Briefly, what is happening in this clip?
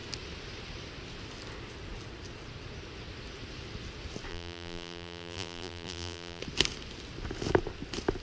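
Footsteps crunching on the pine-wood floor litter.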